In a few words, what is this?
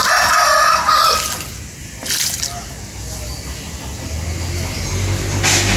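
rooster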